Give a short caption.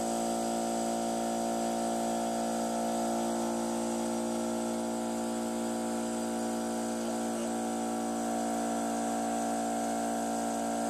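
Brute 10-gallon electric air compressor running steadily on its first start after a new head gasket and reed valve, its pump filling the tank with air. The pump head is uncovered, with the cowling off.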